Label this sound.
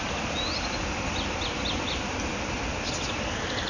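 ambient noise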